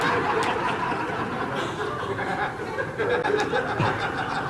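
Audience laughing: many people chuckling together at once.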